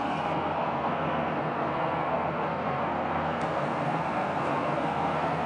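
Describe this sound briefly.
Steady cabin noise of a jet airliner climbing out: engine and rushing-air noise as an even, unbroken rush with a low hum beneath it.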